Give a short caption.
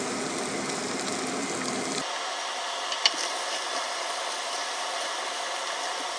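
Ground beef and vegetables frying in a pan.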